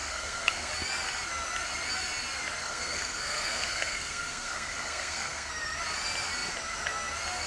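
Eachine E130 mini RC helicopter's electric motors and rotor whining steadily, the pitch wavering up and down as the control sticks are mashed. A few faint ticks are heard along the way.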